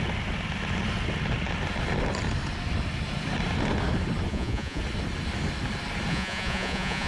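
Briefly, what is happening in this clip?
Steady low wind rumble buffeting the microphone of a camera mounted on a bicycle ridden fast on a road, with tyre and road noise beneath.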